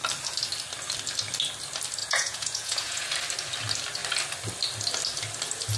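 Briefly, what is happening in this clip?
Sticks of corn-flour dough (kokoro) deep-frying in hot oil in a pan: a steady sizzle with scattered crackles and pops.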